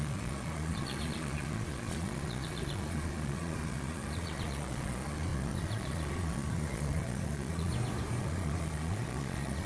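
Outdoor ambience: a steady low rumble, with a small bird repeating a quick three- or four-note chirp every couple of seconds.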